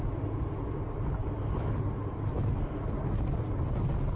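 Steady low rumble of a moving vehicle, road and wind noise with no distinct events.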